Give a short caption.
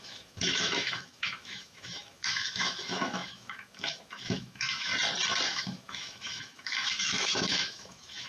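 A fork stirring wet chopped vegetables and tuna in a plastic bowl.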